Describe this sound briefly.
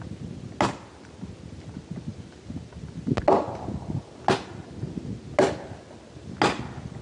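A felling wedge being hammered into the back cut of a large tree.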